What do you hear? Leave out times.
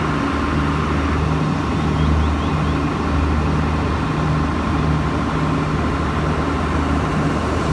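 Irish Rail 29000 class diesel multiple unit idling at a standstill, its underfloor diesel engines running with a steady low throb and a fainter steady hum above it.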